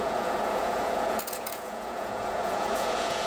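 Steady indoor room hum with a few light clicks about one to one and a half seconds in.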